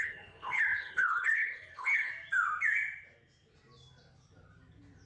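Straw-headed bulbul singing a loud burst of rich, bubbling whistled notes, each phrase a quick downward sweep, for about three seconds before stopping.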